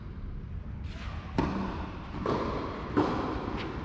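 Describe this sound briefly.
Tennis ball knocks on a clay court.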